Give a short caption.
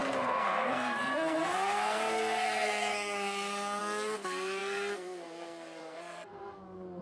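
Hill-climb race car engines at high revs, the pitch dipping and climbing again and again with gear changes and lifts off the throttle, over several short cuts.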